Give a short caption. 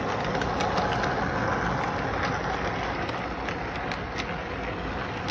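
Model train cars rolling along the track: a steady rumble with scattered clicks.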